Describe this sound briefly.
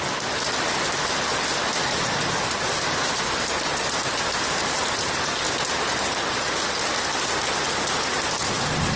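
Heavy rain falling steadily: a dense, even hiss of countless drops striking bare earth and foliage, with fine individual drop ticks throughout.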